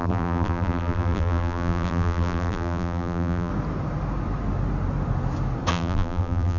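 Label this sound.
background rumble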